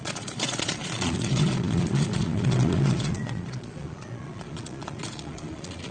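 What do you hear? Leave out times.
Thin clear plastic sheet crinkling and rustling as it is handled and drawn against a sharp golok blade.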